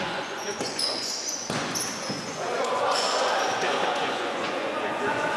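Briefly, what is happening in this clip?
Futsal play echoing in an indoor sports hall: ball kicks and bounces, shoe squeaks and players' shouts.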